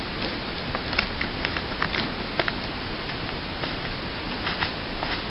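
Steady hiss of a trail camera's microphone, with scattered faint, irregular crackles and ticks, typical of a wild boar stepping through dry leaf litter as it moves off.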